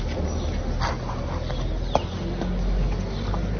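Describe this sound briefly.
Several cats eating wet cat food from foam trays: scattered small chewing and lapping clicks.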